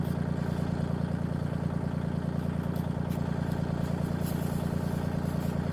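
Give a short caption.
Kubota tractor's diesel engine running steadily.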